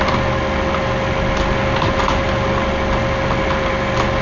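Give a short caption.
Computer keyboard typing.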